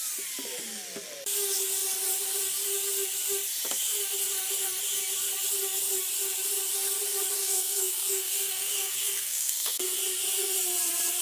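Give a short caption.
Angle grinder with a sanding disc running and sanding wooden boards: a steady high whine over a loud hiss of abrasion.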